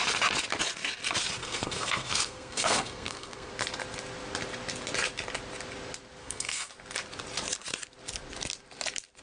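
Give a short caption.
Paper wrapping being torn and crumpled by hand, with irregular crackling rips throughout.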